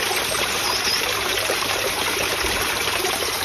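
Water trickling steadily into a koi pond.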